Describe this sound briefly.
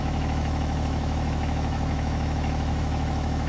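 John Deere 1025R compact tractor's three-cylinder diesel engine idling steadily.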